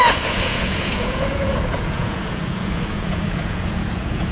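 An RC speedboat's 3660-size 2600 kV brushless motor on a 4S battery whines at full speed and falls away about a third of a second in as the boat heads off. After that, wind buffeting the microphone is the main sound, with the motor's faint whine heard briefly about one and a half seconds in.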